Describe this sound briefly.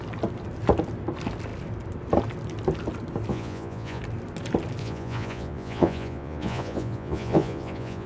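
Bare hands mixing a thick, creamy potato salad in a large bowl: soft wet squishing and squelching.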